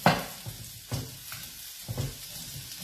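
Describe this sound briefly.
Diced guanciale sizzling gently in a frying pan over low heat, its fat slowly rendering. Over the sizzle, a knife knocks irregularly on a wooden cutting board as more guanciale is cut.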